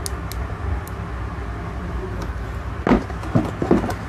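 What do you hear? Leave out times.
Scattered sharp plastic clicks and knocks as a Honda Vario motorcycle tail light assembly is slowly pried apart by hand at its glued seam. A steady low hum runs underneath.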